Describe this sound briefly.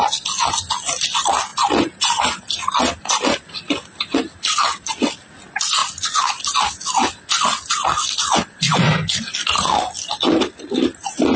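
Hard ice being bitten and chewed.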